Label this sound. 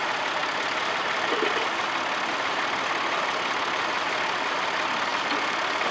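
tractor engine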